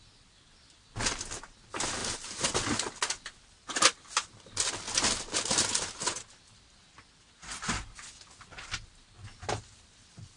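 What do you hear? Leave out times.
Food being packed away: plastic bags rustling in several bursts, with clicks and knocks of packages, containers and cupboard or fridge doors being handled.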